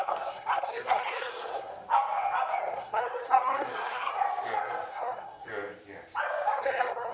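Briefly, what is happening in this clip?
Many dogs barking at once in a nearby dog daycare, a dense, overlapping din with barely a break.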